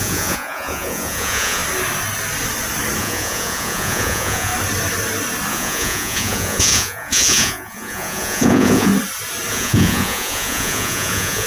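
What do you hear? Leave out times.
Four-head servo screw capping machine running, with a steady hiss and a constant high whine.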